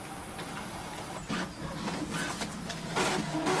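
Brother MFC-J491DW inkjet printer working through an automatic two-sided copy, printing the second side of the page. A faint high whine gives way to short mechanical strokes, and the mechanism runs louder in the last second.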